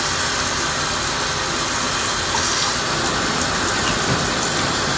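Handheld shower sprayer running steadily, its water spray hissing onto a wet dog's coat in a bathtub.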